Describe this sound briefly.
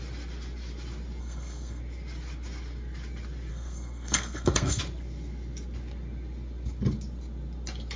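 Small handling noises over a steady low hum.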